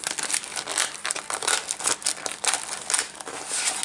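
Packaging crinkling and rustling in quick, irregular crackles as an insert is worked out of a trading-card box.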